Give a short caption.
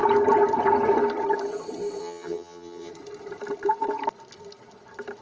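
Scuba diver's regulator exhaling underwater.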